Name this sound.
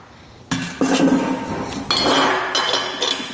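gas torch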